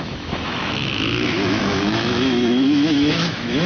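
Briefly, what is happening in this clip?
KTM 150 SX two-stroke dirt-bike engine heard from the rider's helmet camera at race pace, revving up and dropping again through gear changes several times, with wind rushing over the microphone.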